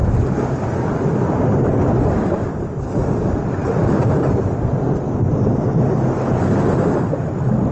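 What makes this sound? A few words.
lake waves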